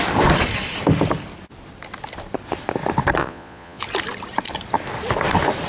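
A string of small knocks and clicks from fishing gear being handled on a fishing kayak, over a faint wash of water.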